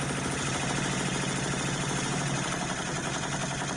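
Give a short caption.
Multi-needle embroidery machine stitching at speed: a steady, rapid chatter of the needle going up and down through the fabric.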